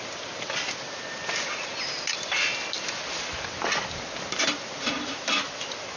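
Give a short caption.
Irregular light clinks, ticks and rustles of small objects being handled, with a few sharper clicks spread through.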